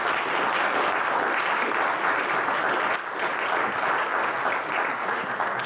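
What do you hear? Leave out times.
Congregation applauding.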